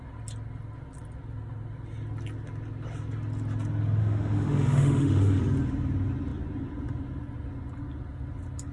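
Low rumble of a passing motor vehicle, swelling to its loudest about four and a half seconds in and then fading away.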